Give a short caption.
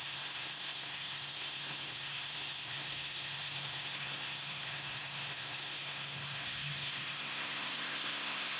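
Mist coolant hissing steadily from the nozzle of a Tormach 440 CNC mill over the low steady hum of the spindle as a corn-cob roughing end mill cuts an aluminium part.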